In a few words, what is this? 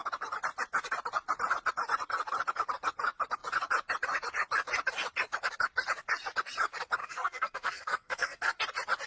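partridge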